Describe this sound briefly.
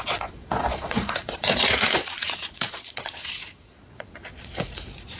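Thick paper pages of a handmade, heavily embellished journal being handled and turned.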